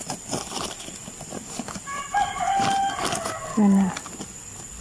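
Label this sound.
rooster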